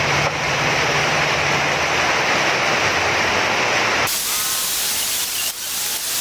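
Loud, steady hissing noise that drops abruptly and thins out about four seconds in.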